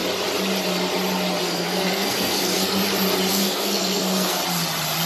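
Modified Allis-Chalmers D21 pulling tractor's turbocharged diesel engine running flat out under load as it pulls the sled down the track. The engine note is loud and steady, dropping slightly in pitch about four seconds in.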